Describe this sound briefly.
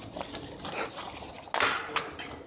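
Scattered rustling and light clicks.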